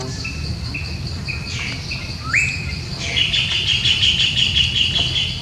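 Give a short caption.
Birds chirping outdoors over a steady high, pulsing trill. There are three louder bursts of rapid chirping.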